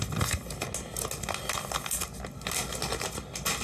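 Plastic lure packaging crinkling and rustling as it is handled, with a run of irregular crackles, the sharpest about three-quarters of the way through.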